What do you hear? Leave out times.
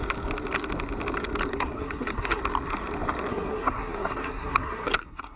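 Steady rushing wind noise on the microphone with a low rumble, as when moving outdoors.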